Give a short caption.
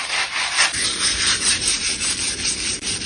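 Scrubbing a vinyl floor with a cleaning solution to lift the grime.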